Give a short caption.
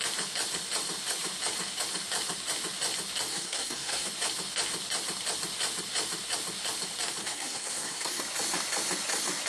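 1971 Bio-Fiz model steam engine running and belt-driving a dynamo.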